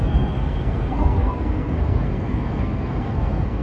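Widebody jet airliner passing overhead, a steady low rumble of its engines. A few faint bird chirps come about a second in.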